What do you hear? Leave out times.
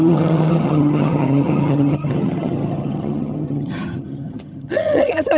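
BMW E36 drift car's engine revving up and down again and again as the car slides sideways under power, with tyre squeal.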